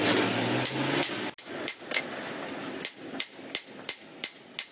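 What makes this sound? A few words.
blacksmith hammer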